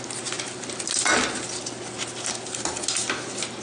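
Light metallic clicks and clinks from a vintage Suntour rear derailleur and its chain being handled and worked loose by hand, the loudest click about a second in, then a few lighter ticks.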